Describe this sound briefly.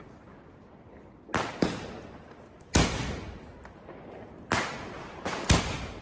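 Sky shot (multi-shot aerial firework) firing its shells one after another.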